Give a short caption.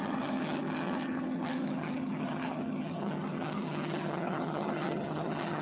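Eurofighter Typhoon in flight, its twin Eurojet EJ200 turbofans giving a loud, steady jet roar with a ragged crackle running through it.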